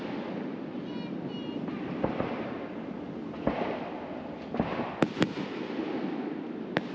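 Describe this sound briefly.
Aerial firework shells bursting in a series of sharp bangs, some in quick clusters, with people talking in the background.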